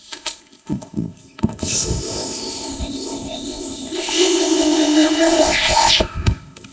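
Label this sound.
electric screwdriver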